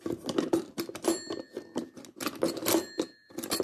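The plastic dial of a The First Years toy rotary telephone being turned by hand, making a run of irregular clicks and rattles.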